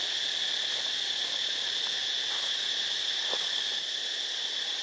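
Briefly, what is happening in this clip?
Steady high-pitched drone of an insect chorus in the trees.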